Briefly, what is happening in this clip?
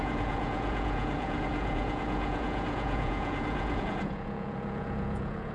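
Self-propelled crop sprayer's engine running steadily, with a hiss over the engine note.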